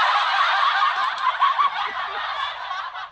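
Loud laughter that starts suddenly and fades out over about three seconds.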